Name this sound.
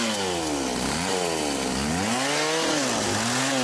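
chainsaw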